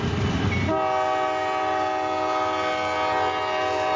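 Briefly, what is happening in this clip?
Freight train of hopper cars rolling past, a steady rumble and clatter of wheels on rail.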